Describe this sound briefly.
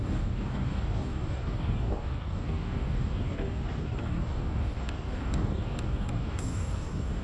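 Steady rush of wind and road noise from a moving vehicle, with wind buffeting the microphone.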